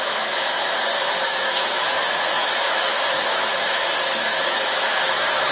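Shower head spraying water steadily onto a person's head and shoulders in a tiled shower stall: an even hiss that begins to ease off right at the end.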